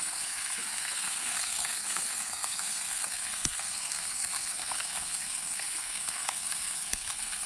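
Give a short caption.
Fish pieces deep-frying in hot lard in a skillet over a wood fire: a steady sizzle with many small crackles.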